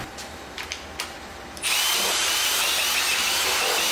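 Cordless drill spinning out the valve-cover bolts on a BMW M52 engine. It starts suddenly about two seconds in and runs steadily. Before it there are a couple of faint clicks.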